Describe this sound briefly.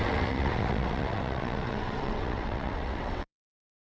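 Steady outdoor street noise with a low rumble of traffic, picked up by a GoPro's microphone while walking.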